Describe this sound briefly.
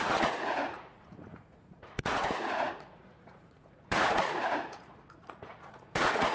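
Shotgun firing slugs.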